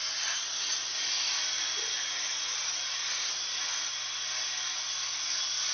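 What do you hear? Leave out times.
Electric shaver buzzing steadily as it is run over the neck and chin, with a low hum under a high hiss.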